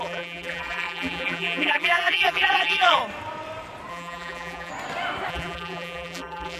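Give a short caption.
A basketball bouncing on a hard indoor court during play.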